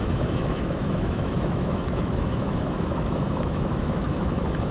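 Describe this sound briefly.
Airport moving walkway running with a steady low rumble.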